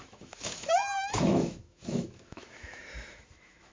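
A sliding window being pushed open along its track: rubbing and scraping, with a short wavering squeal about a second in.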